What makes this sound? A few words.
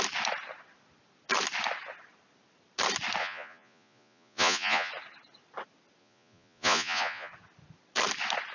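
rifle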